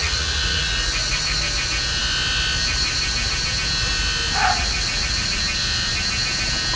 桃米里埔里鎮, Taiwan - A small village in the evening
Cicadas sound, Dogs barking, Ecological pool, A small village in the evening
Puli Township, 桃米巷52-12號